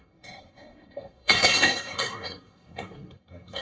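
Metal clinking and clanking from a grip-training loading pin, its chain and steel block handle being handled and set up, with a few light clinks, then a louder ringing clatter about one and a half seconds in.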